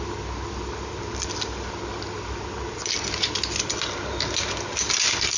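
Keyring with keys, a small pry tool and a tiny flashlight clicking and jingling as it is handled. Faint at first, then a run of light metal clinks from about halfway, growing busier near the end.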